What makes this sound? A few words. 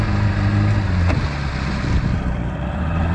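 outboard motor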